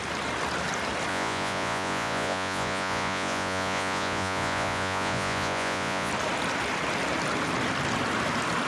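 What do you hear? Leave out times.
A shallow stream babbling over rocks as a steady rush of water.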